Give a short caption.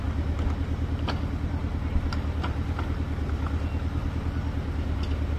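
An engine running steadily at low revs, with scattered sharp ticks and clicks over it.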